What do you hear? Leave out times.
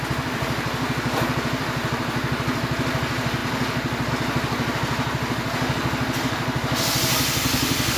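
Homemade engine-driven circular saw ripping a log lengthwise: the motor runs steadily, and the blade's cutting hiss comes and goes in several spells as the log is pushed through.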